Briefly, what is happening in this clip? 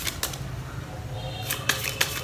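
A deck of playing cards being shuffled in the hands: a quick, irregular run of crisp clicks as cards slap against the pack.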